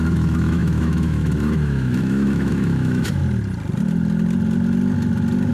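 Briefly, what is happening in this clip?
Engine running steadily under a little throttle.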